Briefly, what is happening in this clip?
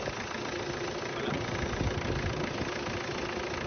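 Vehicle engine idling steadily with its air-conditioning compressor running, a constant hum over a low rumble.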